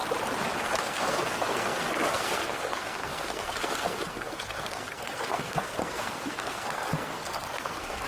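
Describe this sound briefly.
Small waves lapping and splashing against shoreline rocks: a steady wash of water full of small irregular splashes.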